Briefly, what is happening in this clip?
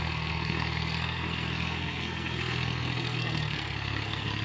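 John Deere tractor's diesel engine running steadily under load as the tractor works through a flooded, muddy paddy field, its pitch rising and falling slightly.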